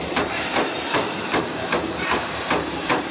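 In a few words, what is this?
powwow drum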